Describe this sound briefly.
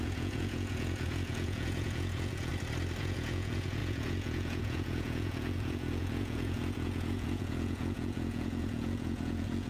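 Suzuki GSX-R 750 K5's inline-four engine idling steadily, heard close to the exhaust, with no revving.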